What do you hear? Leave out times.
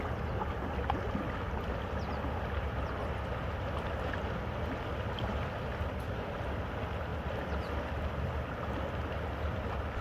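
Shallow river flowing past shoreline rocks: a soft, steady rush of water with a few faint ticks.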